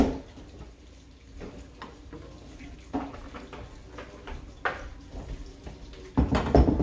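Metal spoon and small frying pan knocking and clattering on a gas hob over a faint steady hiss: a loud knock at the start, a few lighter taps in the middle, and a longer clatter near the end.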